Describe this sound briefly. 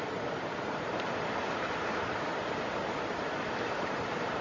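River water rushing steadily past the bank, a continuous even noise.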